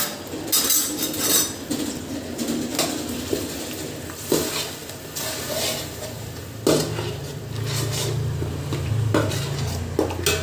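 A metal spoon stirring and scraping onion, ginger, garlic and green chilli paste around a metal pot of hot ghee and oil, with repeated clinks against the pot and a light sizzle as the paste starts to fry. A low steady hum comes in about six and a half seconds in.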